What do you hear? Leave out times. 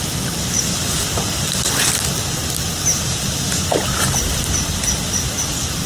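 A few sharp clicks and taps from a float-fishing rod and reel being handled.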